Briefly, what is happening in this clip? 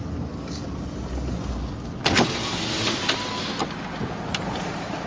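Car running at low speed while a power window motor lowers the side window.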